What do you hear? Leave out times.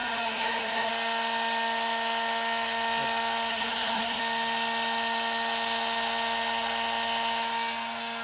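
Drill Doctor 500X drill-bit sharpener running and grinding a split (self-tapping) point onto a twist drill bit: a steady motor hum with a grinding hiss.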